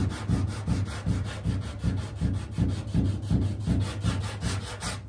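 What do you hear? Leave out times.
Long hand sanding block with sandpaper rubbing back and forth over body filler on a car fender, in quick, even strokes.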